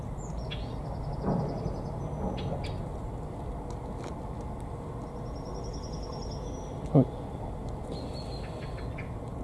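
Small songbirds calling: thin high trills twice, then short high chirps. A single short low falling sound about six and a half seconds in is the loudest thing.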